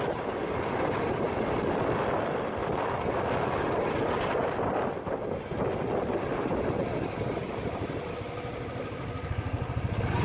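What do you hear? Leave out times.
Motorcycle engine running while the bike is ridden, its low note swelling and easing several times with the throttle.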